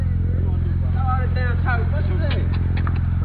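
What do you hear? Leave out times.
A steady low hum runs throughout.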